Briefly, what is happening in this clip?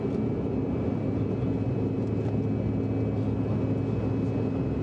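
Steady cabin noise of a CRJ regional jet in flight, heard from inside the cabin: the constant rush of its rear-mounted turbofans and airflow, with a low steady hum and a faint high whine.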